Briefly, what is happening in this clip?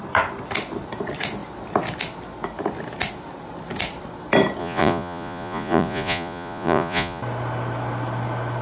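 Chef's knife cutting a block of Spam on a cutting board.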